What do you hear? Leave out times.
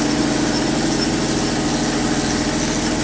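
Model traction steam engine running steadily on compressed air, its crank and connecting rod turning at an even pace, with the air compressors that feed it running alongside.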